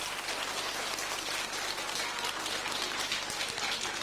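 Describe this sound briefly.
Applause: a roomful of young children and a few adults clapping their hands.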